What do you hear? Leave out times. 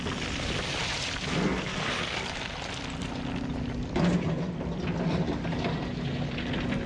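Volvo EC300EL hybrid excavator running under load, its engine and hydraulics humming with a pitch that shifts as the boom works, while the bucket digs into a pile of broken rock and the stones clatter and grind against it.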